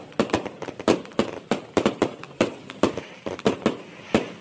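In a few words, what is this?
fireworks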